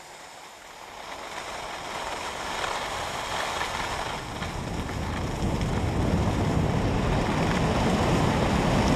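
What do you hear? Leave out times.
Wind buffeting a skier's point-of-view camera microphone while skiing downhill.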